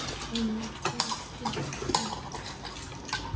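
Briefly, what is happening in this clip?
Chopsticks and a spoon clinking against ceramic bowls and plates while eating, many light scattered clicks with chewing and slurping noises in between.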